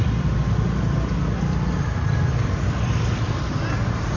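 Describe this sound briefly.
Busy street traffic.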